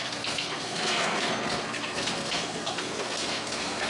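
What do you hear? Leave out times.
Water running from a kitchen tap into a stainless-steel sink while hands are washed under it, splashing unevenly.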